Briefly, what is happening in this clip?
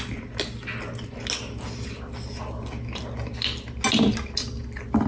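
Close-miked eating: a man chewing and biting food with wet mouth sounds, with sharp clicks of metal chopsticks and spoon against a ceramic bowl.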